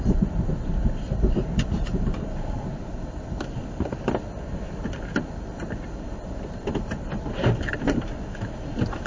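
Car engine and cabin rumble as the car rolls to a stop and idles, with scattered irregular clicks and knocks inside the cabin.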